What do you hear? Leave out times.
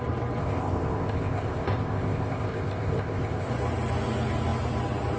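Ryobi benchtop drill press running steadily, spinning a car-polishing buffer pad while a dyed leather strap is buffed against it.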